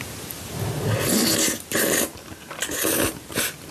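Close-miked slurping of spicy buldak noodles with melted mozzarella, several loud slurps starting about a second in.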